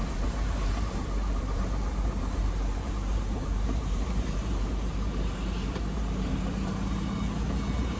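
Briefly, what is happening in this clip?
Inside a semi-truck cab at highway speed: the diesel engine runs with a steady low drone under constant road and tyre noise on a wet road.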